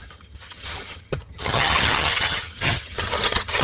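Bubble wrap crinkling and rustling as it is handled and pulled, loudest for about a second in the middle, with a few light knocks.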